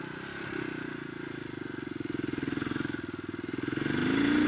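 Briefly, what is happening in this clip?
Dirt bike engine being ridden hard on a trail, the revs rising and falling again and again as the throttle is opened and closed.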